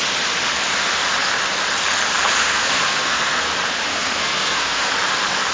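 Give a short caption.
Heavy rain hissing steadily onto flooded pavement and standing water.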